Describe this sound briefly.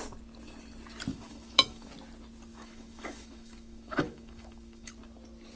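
Meal-table eating sounds: a spoon and chopsticks clinking on a metal pan and plates.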